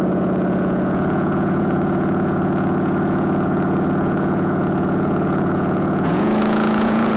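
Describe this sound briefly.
Small-block V8 Camaro drag car revving.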